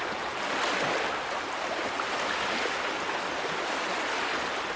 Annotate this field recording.
Seasounds from beach. Rode NT4. (Slight clipping and wind noise)